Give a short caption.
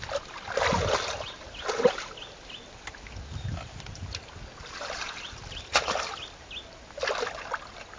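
Muddy shallow water sloshing and splashing irregularly as a person wades through it and gropes in it by hand for fish. Between the splashes a high chirping call repeats in short rapid runs.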